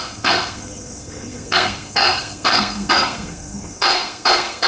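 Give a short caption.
Paintbrush strokes on a window frame: about ten short, sharp swishes in three quick runs of three or four, each fading fast.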